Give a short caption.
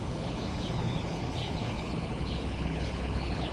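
Aircraft engines running with a steady low hum.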